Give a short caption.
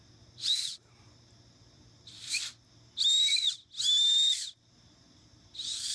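Acorn-cap whistle blown between the thumbs: about seven short, shrill, breathy blasts.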